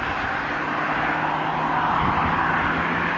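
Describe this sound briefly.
Boeing OC-135B's four turbofan jet engines running as the aircraft rolls along the ground.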